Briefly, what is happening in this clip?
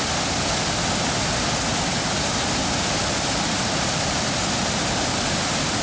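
Water spilling over a low river weir: a steady, loud rush of falling water.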